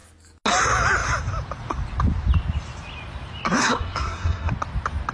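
Wind buffeting the microphone outdoors, a low rumble with scattered clicks. About three and a half seconds in comes a short, loud, cough-like sound that drops in pitch.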